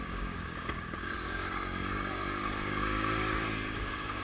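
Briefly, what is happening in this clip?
Dirt bike engine running as the bike rides along a rutted dirt track, its pitch stepping up and down several times with throttle and gear changes. Occasional sharp knocks come from the bike jolting over ruts.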